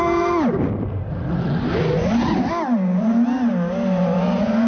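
FPV racing drone's motors whining. The pitch falls sharply just under a second in, climbs again around two to three seconds, then holds steady.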